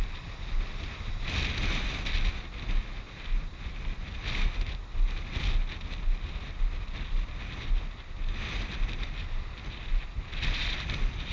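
Wind buffeting the camera's microphone: a constant low rumble, with several stronger gusts of hiss.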